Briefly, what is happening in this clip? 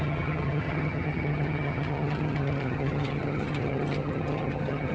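Scania K320UB city bus's diesel engine and driveline heard from inside the passenger cabin while the bus is driving, the engine note rising and falling several times as it accelerates and changes gear, with light rattles from the body.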